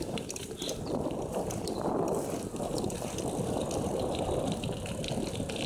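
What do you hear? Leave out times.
Bicycle riding along a dirt forest trail: tyres rolling over the bumpy ground with the bike rattling and clicking.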